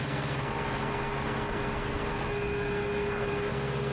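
JCB 270T compact track loader's diesel engine running steadily as the machine carries a load on its forks. The engine note shifts just after the start and again near the end.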